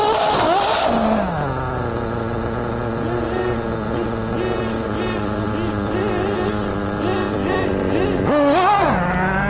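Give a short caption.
Radio-controlled cars racing on a dirt track, their motors repeatedly rising and falling in pitch as they speed up and slow down.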